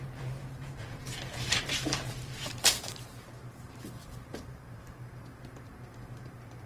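Paper rustling and soft handling noises as a spiral notebook's pages are touched and moved, with a sharp tap about two and a half seconds in, over a steady low hum.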